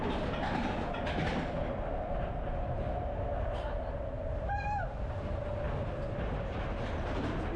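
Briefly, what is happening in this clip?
Matterhorn Bobsleds roller-coaster car rumbling along its track, heard from on board, with a steady whine and several short high-pitched squeals.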